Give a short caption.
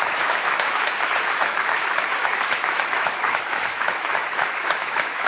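Applause from a large group of people: many hands clapping at once, a dense, steady patter of claps.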